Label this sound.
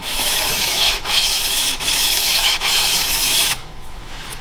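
sandpaper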